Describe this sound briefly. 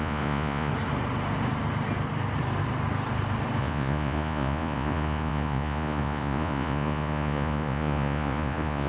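A column of heavy 8x8 military missile-launcher trucks driving past, their big diesel engines running with a continuous low drone over tyre noise.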